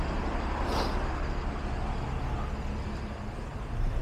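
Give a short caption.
Road traffic passing on a town street.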